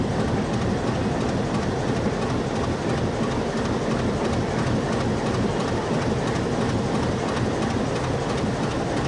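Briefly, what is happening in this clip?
A train rolling along the track: a steady rumble of wheels with clickety-clack over the rail joints.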